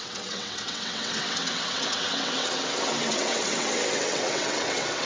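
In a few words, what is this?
model train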